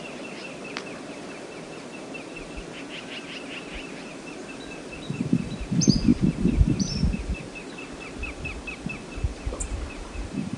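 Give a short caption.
Steady rush of river water.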